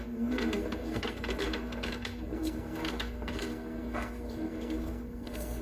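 A basting brush dabbing barbecue sauce onto breaded chicken wings, making irregular light clicks and taps as it works against the wire rack and pan, over a steady low hum.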